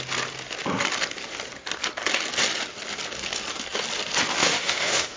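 Crumpled brown kraft packing paper crinkling and rustling in irregular bursts as it is handled and pulled from a cardboard shipping box.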